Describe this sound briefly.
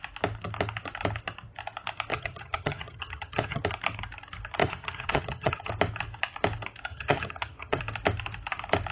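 Yunzii YZ75 mechanical keyboard being typed on quickly and continuously.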